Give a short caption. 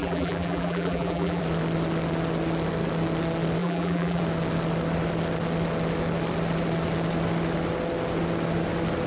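Motor and propeller of an RC model glider running steadily at flying power, heard from its onboard camera as a steady pitched drone over a rush of wind noise.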